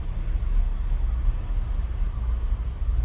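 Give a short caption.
Steady low rumble throughout.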